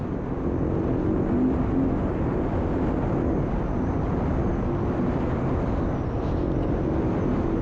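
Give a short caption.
Beta RS 500 dual-sport motorcycle's single-cylinder four-stroke engine running steadily under way.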